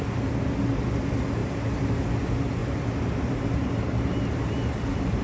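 Distant single-engine floatplane running steadily as it moves across the harbour on its floats, a constant engine drone over a low rumble. A few faint high chirps come about two-thirds of the way through.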